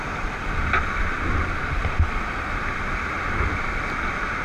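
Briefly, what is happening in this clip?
Steady rush of river rapids around a whitewater kayak.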